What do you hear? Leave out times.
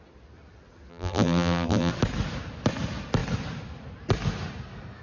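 Fireworks going off.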